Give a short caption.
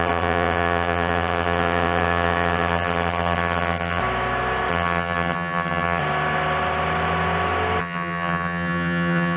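Seismic vibrator truck running a sweep.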